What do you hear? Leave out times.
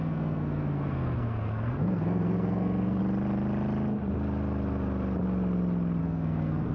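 Chevrolet C5 Corvette's 5.7-litre LS1 V8 through a MagnaFlow exhaust, heard at the tailpipes: the engine note climbs and falls repeatedly as the car accelerates and eases off on the road.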